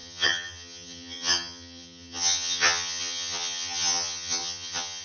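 A steel spoon stirring and scraping grated coconut with roasting sesame seeds and peanuts in a nonstick kadai, over a steady sizzling hiss, with several sharp knocks of the spoon against the pan.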